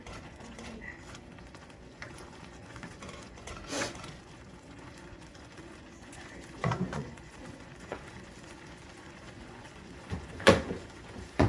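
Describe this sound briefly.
Pot of instant noodles bubbling on the stove, with a plastic ladle stirring and knocking against the stainless steel pot now and then: a handful of sharp knocks.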